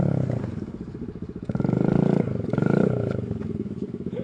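Minibike's small single-cylinder engine revving up and falling off in bursts, then settling into a steady, lower putter near the end.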